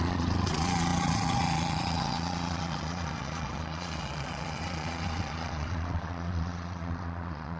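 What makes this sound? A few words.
go-kart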